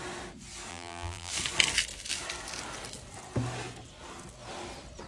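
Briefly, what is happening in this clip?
Young elephant feeding on a leafy marula branch: leaves rustling and twigs crackling as it strips and chews them.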